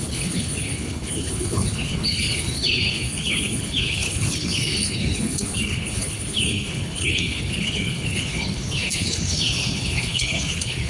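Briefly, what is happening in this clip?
Several birds singing and chirping continuously.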